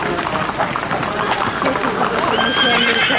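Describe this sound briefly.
Horses' hooves clip-clopping on an asphalt road as riders and horse-drawn carts go past, many hoofbeats overlapping, with people's voices talking over them.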